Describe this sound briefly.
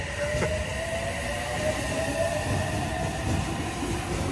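Electric commuter train pulling away from the platform: its motors give a whine that rises steadily in pitch as it accelerates, over the low rumble of the wheels.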